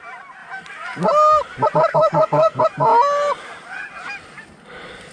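Goose calling close by: a long held honk, a quick run of about six short clucks, and another long honk, all loud. Faint honks from a flock of Canada geese answer in the distance.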